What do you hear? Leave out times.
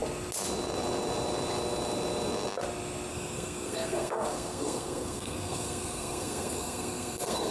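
TIG welding arc on a thin sheet-metal fender seam.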